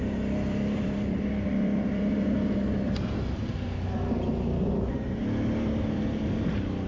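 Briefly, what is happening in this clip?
Can-Am Renegade 800 ATV's V-twin engine running under way, its pitch stepping up and dipping several times as the throttle is opened and eased off.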